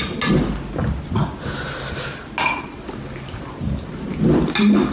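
A metal spoon clinks sharply against a glass jar of chili dip sauce, followed by a few faint clicks of utensils and, near the end, soft mouth sounds of eating.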